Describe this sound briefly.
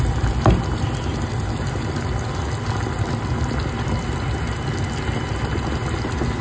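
Mushrooms and broth simmering and sizzling in a frying pan, a steady bubbling hiss, with a few short knocks of a spatula against the pan as the food is stirred.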